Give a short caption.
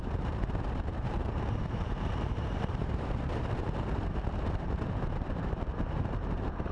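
Exhaust of a 2013 Audi A3 8V 2.0 TDI four-cylinder diesel with a Stage 1 tune and sport exhaust, heard right at the tailpipes while driving, over a steady low rumble of road and wind noise.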